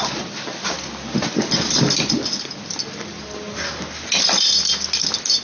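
A dog scuffling and tussling with a large round cushion dog bed: irregular rustling and scraping, loudest in a burst about four and a half seconds in.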